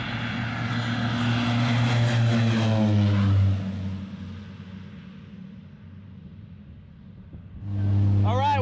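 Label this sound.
airplane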